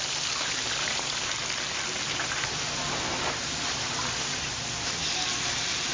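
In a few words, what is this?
frying food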